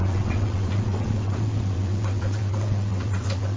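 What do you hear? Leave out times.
Commodore 128 keyboard keys pressed one after another for a keyboard test.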